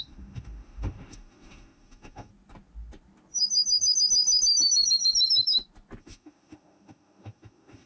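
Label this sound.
songbird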